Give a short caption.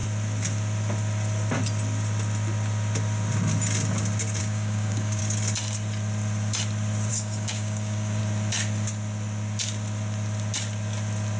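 Tigercat tracked harvester's diesel engine running steadily at a constant pitch as the machine crawls onto a low-loader trailer, with frequent sharp metallic clanks of its steel tracks on the ramps and trailer deck.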